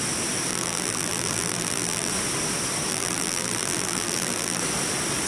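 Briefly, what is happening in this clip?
Steady outdoor ambience: a constant high insect chorus over an even rushing noise, with no change through the stretch.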